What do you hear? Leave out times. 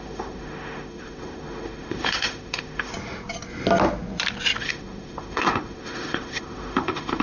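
Hands opening a Leaf Metal Draft baseball card box and handling the plastic card holder inside.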